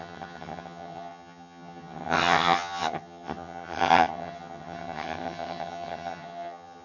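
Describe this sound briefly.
Wind rushing over an action camera's microphone as a rope jumper swings on the rope, with a whistling tone over the rush.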